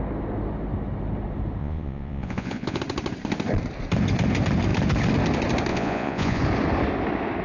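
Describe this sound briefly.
Live fire from armoured vehicles' cannon and machine guns.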